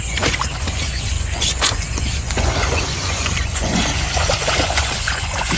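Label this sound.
outdoor ambience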